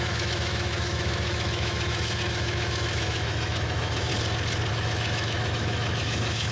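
Diesel-electric freight locomotive's engine running steadily under power as the locomotive pulls away, with an even low throb and a rushing noise over it.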